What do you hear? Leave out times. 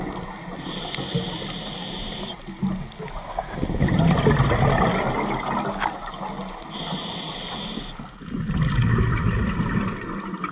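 Scuba diver breathing through a regulator underwater: a short hiss on each inhale.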